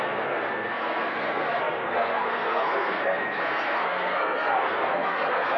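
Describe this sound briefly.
CB radio receiving long-distance skip on channel 28: unintelligible voices under a constant hiss of static.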